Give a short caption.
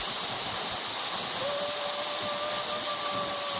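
Small waterfall splashing into a rock pool: a steady rushing hiss of falling water.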